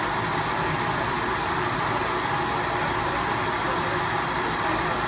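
Helicopter's turbine engines running steadily while parked on the ground, a constant, unchanging rush of engine noise.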